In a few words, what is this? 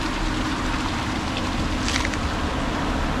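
water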